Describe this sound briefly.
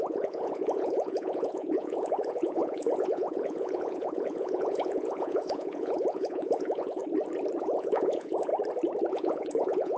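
Aquarium water bubbling steadily: a dense, even stream of small bubbles with fine popping and crackling, unchanging throughout.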